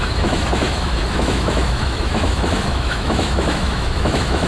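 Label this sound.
freight train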